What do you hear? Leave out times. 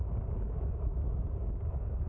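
Steady wind rumble on the microphone of a camera carried along on a moving bicycle, a deep even rush with no breaks.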